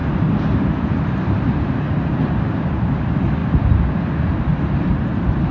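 SNCB HLD diesel locomotive 7835 heard from a distance as it draws its train away: a steady, uneven low rumble with a hiss above it, and no clear engine note.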